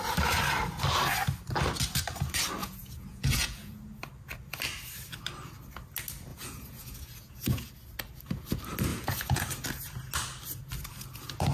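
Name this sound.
plastic toy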